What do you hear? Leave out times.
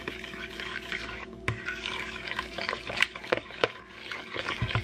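A metal fork stirring melted butter into mashed banana in a mixing bowl: a continuous wet scraping.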